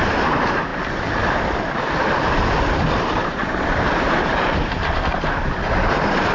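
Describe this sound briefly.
Skis sliding and carving turns on packed snow: a continuous hiss that rises and falls, with wind rumbling on the microphone at times.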